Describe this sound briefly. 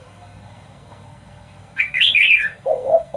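Caged spotted dove cooing.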